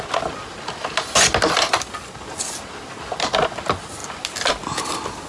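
Paper being cut to size on a paper trimmer: quiet rustling of the sheet and clicks and slides of the trimmer, in a few short runs, the longest about one and a half seconds in.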